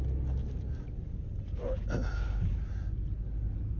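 Steady low rumble of wind on the microphone. About one and a half seconds in comes a short hissing swish of water as a whitebait scoop net is swept through the river shallows.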